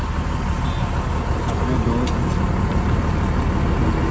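Truck engine running under way with road noise: a steady low rumble that holds level.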